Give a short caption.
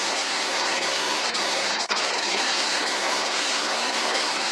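Pontiac Firebird's carbureted engine idling steadily under a strong, even hiss.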